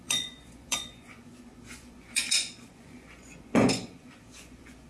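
A metal spoon clinking twice against a drinking glass, with a short ringing tone, as custard is spooned in. A couple of softer scraping taps follow, then a heavier knock near the end.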